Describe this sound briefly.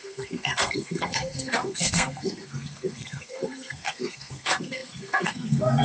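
Kitchen knife knocking and clicking on a cutting board as vegetables are sliced by hand: irregular strokes.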